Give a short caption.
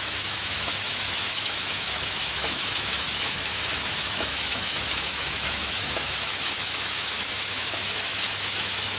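Automated relay assembly machine running: a dense, steady rattle and hiss over a low hum, from its vibratory bowl feeders shaking small metal parts and its pneumatic stations.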